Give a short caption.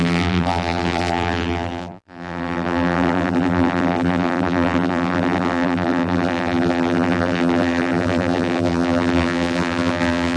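Racing ATV (quad) engines running hard on a motocross track, revving up and down with speed.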